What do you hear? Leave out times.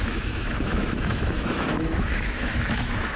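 Wind rumbling on the microphone over the crunch of mountain bike tyres rolling on a dry dirt trail, with a few sharp clicks and knocks from the bike.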